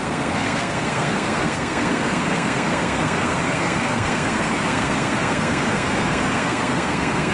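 Steady rushing of a fast mountain stream, an even roar that holds its level throughout.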